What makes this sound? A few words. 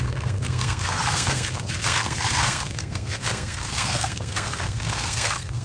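crumbling cement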